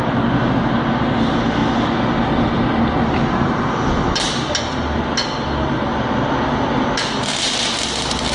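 MIG welding arc from an ESAB Digipulse 450i welding power source, striking about three-quarters of the way in and then crackling steadily. A few sharp clicks come about halfway through, over a steady background hum.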